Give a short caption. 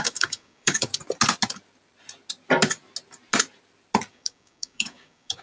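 Typing on a computer keyboard: irregular runs of key clicks with brief pauses between them.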